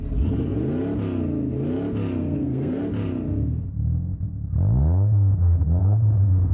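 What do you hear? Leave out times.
Three car engines being revved in turn. First a 1984 Chevrolet Camaro revs a few times.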